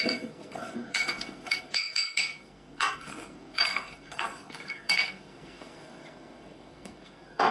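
A metal spoon clinks and scrapes against a small glass bowl, knocking powdered sugar out into a wooden bowl. It makes about a dozen sharp, ringing clinks over roughly five seconds, then a pause, then a single knock near the end.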